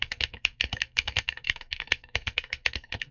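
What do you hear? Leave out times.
Continuous fast typing on an XVX M68 mechanical keyboard with a walnut wood case, Medium Purple switches and MOA dye-sub PBT keycaps: a dense, unbroken run of keystrokes.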